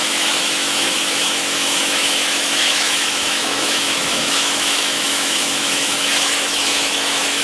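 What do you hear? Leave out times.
A pressure washer running steadily as its water jet rinses a boat's hull: a constant hiss of spray over the steady hum of the washer's motor and pump.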